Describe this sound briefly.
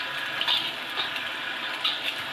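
Egg frying in hot oil in a wok: a steady, dense sizzle with scattered crackles, with a metal spatula now and then scraping against the wok.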